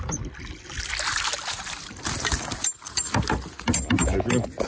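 Water sloshing and splashing around a landing net as a hooked brook trout is brought in beside a boat, with a quick run of sharp knocks about three seconds in.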